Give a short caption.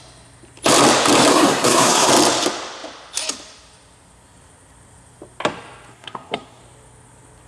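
Cordless 3/8-inch impact wrench with a 13 mm socket hammering as it loosens the nuts that hold the hood to its hinge.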